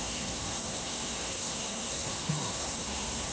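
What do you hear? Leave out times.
Mobile crane running as it hoists a steel H-beam: a steady hiss over a low engine hum.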